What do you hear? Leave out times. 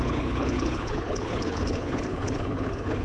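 Motorcycle engine pulling in low gear up a rough, bumpy dirt track, revving up and dropping back several times, with clatter and knocks from the uneven ground.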